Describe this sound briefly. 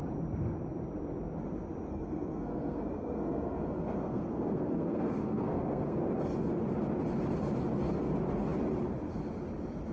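Light rail car running on the track, heard from inside the car as a steady rumble.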